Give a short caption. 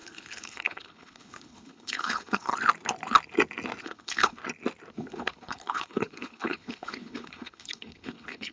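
Close-miked eating sounds: biting into and chewing sauce-glazed fried chicken, with irregular crunching of the fried coating as the meat is pulled off the bone.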